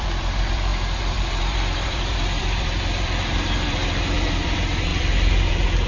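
Buick Lucerne's engine idling while parked: a steady low hum.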